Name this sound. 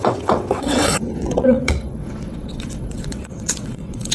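cleaver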